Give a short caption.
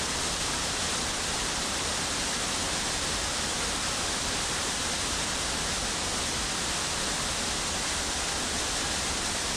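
Waterfall pouring over rocks into a pool: a steady, unbroken rush of white water.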